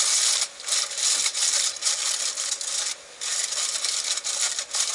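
Aluminium foil being crinkled and pressed down over a pan as a makeshift lid, a rough scratchy rustle in bursts with two short breaks.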